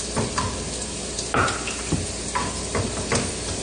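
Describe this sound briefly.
Onions frying with a faint sizzle in a non-stick pan, with a few clicks and knocks of a slotted spatula against the pan.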